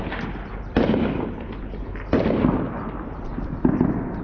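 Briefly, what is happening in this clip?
Heavy weapons fire in a city.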